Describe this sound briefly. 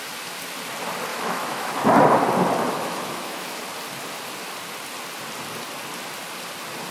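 Steady rain hissing down.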